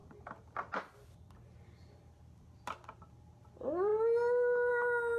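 A person's voice imitating a wolf howl: one long howl about three and a half seconds in that rises, holds steady for about two seconds, then falls away. A few short clicks come before it.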